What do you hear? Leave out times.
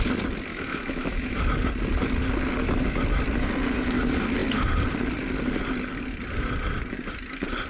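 2021 Giant Trance X 29 3 full-suspension mountain bike descending a rough dirt trail.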